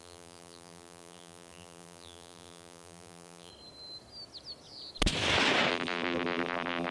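Small birds chirping faintly, then a single loud rifle shot about five seconds in, followed by a couple of seconds of echo that slowly dies away.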